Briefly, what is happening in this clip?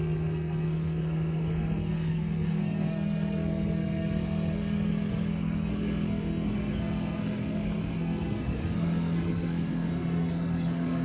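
SBB RABe 502 double-deck electric train standing at the platform, its electrical equipment humming with several steady low tones.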